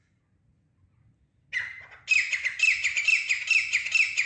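Caged grey francolin (teetar) calling, the female call used as a decoy in hunting. A brief note about one and a half seconds in, then a loud, fast run of repeated notes, each falling in pitch, about six a second, which stops abruptly near the end.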